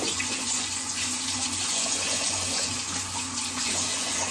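Tap water running steadily into a bathroom sink, rinsing the razor blades.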